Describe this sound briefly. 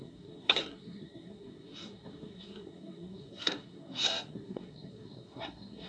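Metal spatula clicking and scraping against a nonstick frying pan as English muffins are turned over, in irregular sharp knocks.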